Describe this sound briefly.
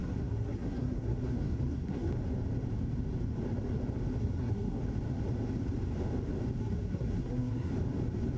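FPV model aircraft's motor and propeller running steadily, heard through its onboard camera's microphone together with the rush of wind. The sound stays even throughout, heaviest in the low range.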